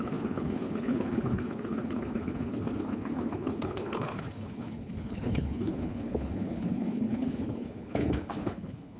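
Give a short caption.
Electric commuter train, an Sm5 (Stadler FLIRT) unit, running into the station and slowing to a stop.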